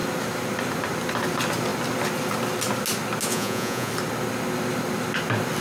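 Metal spoon stirring thick glue and green paint in a plastic bowl, giving faint, irregular clicks and taps against the bowl, the sharpest about three seconds in and twice near the end.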